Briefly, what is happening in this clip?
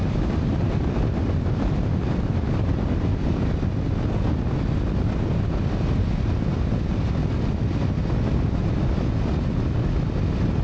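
Motorcycle under way at road speed: steady, heavy wind rumble on the microphone over the engine and road noise.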